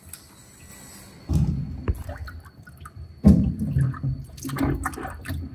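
Tap water running and splashing into a stainless-steel kitchen sink while a small monkey's hands are washed under it. It starts suddenly about a second in, surges again about two seconds later, and goes on with uneven splashes.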